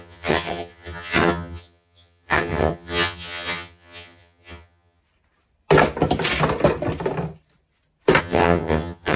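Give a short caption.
An old wooden cupboard being broken apart with a hammer: knocking blows and wood cracking and splintering in a series of short bursts, with brief pauses between them.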